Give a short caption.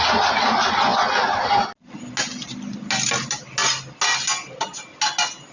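A spoon stirring and scraping in a clay pot of thick gravy, making irregular sharp clinks and knocks against the pot.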